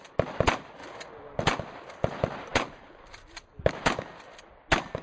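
Shotgun fired in a string of about seven loud shots, roughly one a second, with fainter sharp clicks between some of them.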